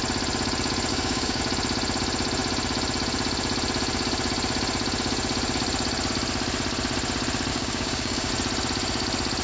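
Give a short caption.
An engine or motor running steadily, with a fast, even pulse that does not change.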